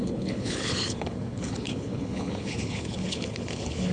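Close-up chewing and eating sounds as a mouthful of food is bitten and chewed, with a few sharp light clicks over a steady low background hum.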